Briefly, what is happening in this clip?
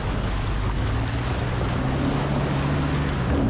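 Small waves washing and breaking around a boat trailer in shallow surf, with strong wind buffeting the microphone as a steady low rumble.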